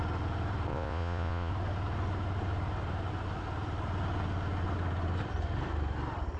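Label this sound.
dog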